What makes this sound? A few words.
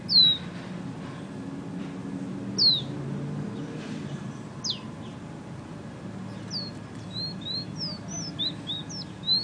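songbird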